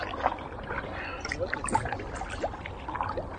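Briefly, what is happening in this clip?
Light clicks and knocks of gear being handled in a plastic kayak.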